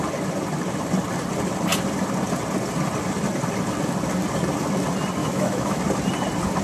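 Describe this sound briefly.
A steady low hum over an even background hiss.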